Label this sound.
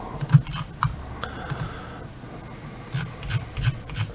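computer mouse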